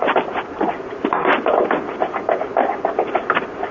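Thick choux paste being stirred and worked with a spatula in a stainless steel saucepan, a run of irregular soft slaps and scrapes with the loudest knock about a second in. This is the drying-out stage of the choux paste over the heat, before it starts to stick to the bottom of the pan.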